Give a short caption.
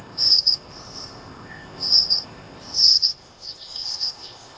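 Mantenan Padang bird singing.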